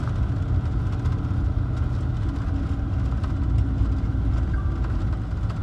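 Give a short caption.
Motor vehicle running steadily with a low engine and road rumble.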